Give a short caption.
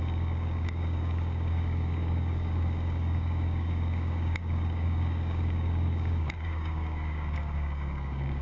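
600 cc motorcycle engine running at steady low revs, with a few short clicks.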